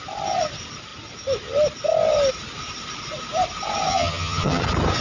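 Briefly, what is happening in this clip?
Spotted dove cooing in three short phrases of rising-and-falling coo notes.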